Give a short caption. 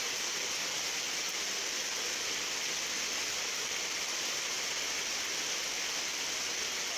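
Heavy rain falling in a steady, loud hiss, with no let-up.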